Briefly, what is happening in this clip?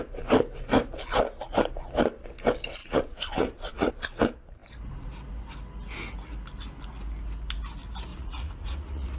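Close-miked biting and crunching of frozen ice: rapid, crisp cracks as pieces are bitten off and chewed.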